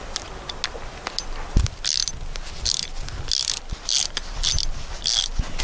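Socket ratchet wrench driving a long steel screw anchor into frozen ground: a few single clicks, then from about two seconds in a burst of rapid pawl clicks on each swing, about six swings, one every two-thirds of a second.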